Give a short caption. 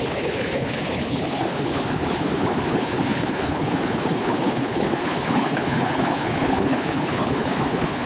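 Small creek waterfall pouring over a rock ledge: a steady, close rush of falling water.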